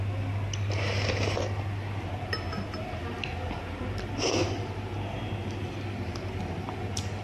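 Close-miked eating sounds from balut and fresh herbs: scattered soft mouth clicks, a short crackle about half a second in, and one louder wet mouth sound about halfway through.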